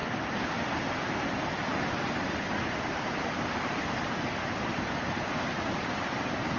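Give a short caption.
Rocky mountain stream rushing in white water over boulders: a steady, even rush of water.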